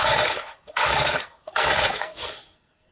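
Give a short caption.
Mini 40 mini dirt bike's small engine being pull-started with the choke on: seven pulls in two runs, with a short pause after the fourth. Each pull gives a short burst of cranking noise, and the engine does not catch.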